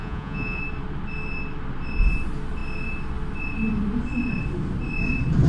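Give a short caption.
S-Bahn coach's door-closing warning.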